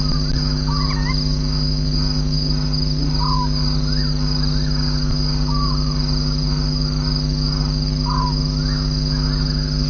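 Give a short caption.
Steady night chorus of crickets, over a constant low hum.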